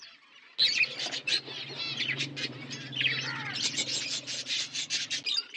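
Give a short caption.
Budgerigars chattering nonstop, a dense mix of warbling chirps, clicks and squawks.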